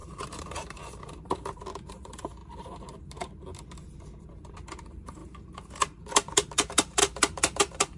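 Small clear plastic tray and lid being handled and pressed together, with small plastic game pieces inside: soft scattered clicks, then a quick run of sharp plastic clicks and rattles, several a second, near the end.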